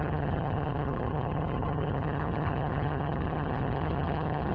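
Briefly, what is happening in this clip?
Small motorcycle's engine running steadily while riding.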